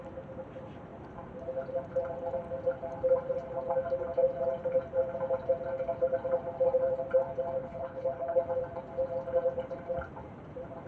Sound effects > Objects / House appliances
Strange sound coming from a shower drain, sounds kinda scary slowed down. Recorded with my phone.